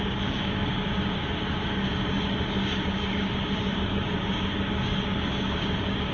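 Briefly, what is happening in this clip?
Diesel railcar heard from inside the passenger cabin.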